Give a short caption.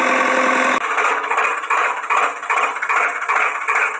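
Tractor engine sounds running steadily.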